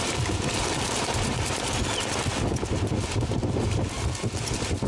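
Wind buffeting the microphone: a steady rush with an uneven low rumble.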